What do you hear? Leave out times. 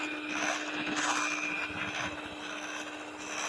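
Electric hand mixer running at a steady speed, its beaters whipping heavy cream and vanilla pudding that is nearly at stiff peaks.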